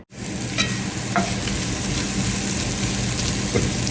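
Green chillies and chopped ginger sizzling steadily in hot oil in an enamelled pot, stirred with a slotted spatula that clicks against the pot a few times.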